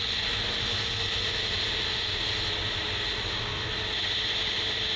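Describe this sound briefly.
Honda TRX400EX quad's single-cylinder four-stroke engine running under way, heard from the rider's helmet with wind noise.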